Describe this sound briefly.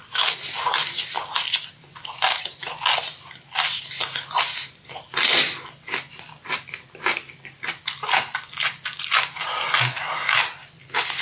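Close-up chewing and crunching of microwaved broccoli florets, in short irregular bites and mouth noises.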